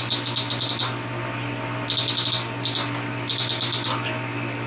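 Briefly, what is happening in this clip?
Light, sharp clicks of computer input while editing: a few single clicks.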